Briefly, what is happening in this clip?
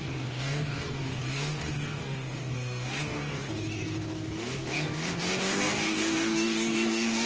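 Yugo's four-cylinder engine revved while parked: it is held at steady raised revs.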